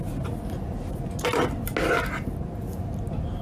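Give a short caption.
Plastic knife and fork scraping and tapping against food in disposable takeout containers.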